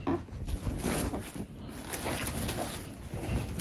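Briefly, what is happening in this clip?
Fabric and a plastic mailer bag rustling as folded clothes are handled and pulled from the package, in irregular brief swishes with a few louder ones.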